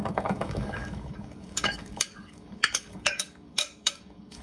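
Chopped squash, zucchini and onion tumbling from a glass bowl into a pan of hot butter, then a string of sharp clicks and knocks as a plastic spatula scrapes and taps the last pieces out of the glass bowl.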